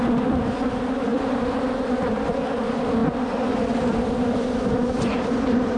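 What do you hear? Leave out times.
Loud, steady buzzing of a large mass of defensive honey bees swarming around the camera and over a beekeeper's suit.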